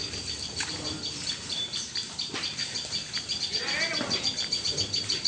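Birds chirping: a rapid high chirping that repeats steadily and grows louder in the second half.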